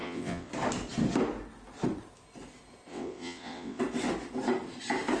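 Wooden top bars of a top bar hive knocking and scraping against one another and the hive body as they are shifted and lifted out, in a run of irregular wooden knocks.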